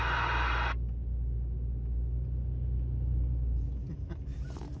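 CB radio receive noise that cuts off abruptly about a second in as the squelch closes at the end of another station's transmission, leaving the steady low road rumble of the truck cab in highway traffic. A few short clicks come near the end.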